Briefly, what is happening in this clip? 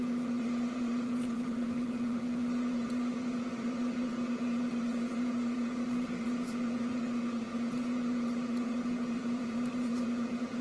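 A steady electrical hum at one low pitch, with fainter higher tones and a light hiss, unchanging throughout.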